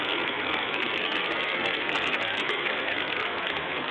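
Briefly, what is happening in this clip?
Muddy floodwater rushing and churning through a river channel in standing waves: a loud, steady roar of water.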